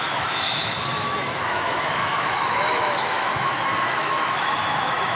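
Busy indoor volleyball hall during a rally: sneakers squeaking on the court now and then, balls being hit and bouncing, over a steady hubbub of players' and spectators' voices.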